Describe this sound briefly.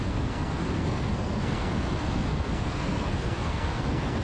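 Steady rushing noise of a car driving on wet, rain-soaked roads: tyre hiss and wind, heaviest at the low end, with no distinct knocks or tones.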